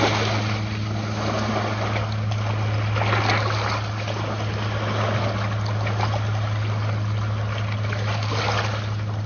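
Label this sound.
waves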